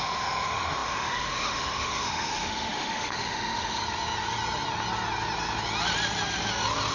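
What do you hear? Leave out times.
Whine of small RC crawler trucks' electric motors and gearboxes as they climb over rock, the pitch stepping up and down again and again as the throttle is worked.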